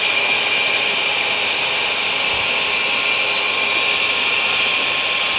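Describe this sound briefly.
A motor runs steadily with a whooshing rush and a constant high whine, without changing throughout.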